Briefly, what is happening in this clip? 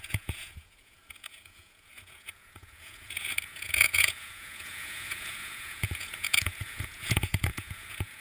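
Snowboard sliding through deep powder snow: a continuous hiss that swells and fades with the turns, with many sharp low thumps and knocks from the board and rider over bumps.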